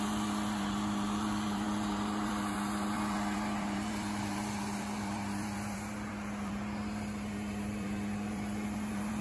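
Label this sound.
engine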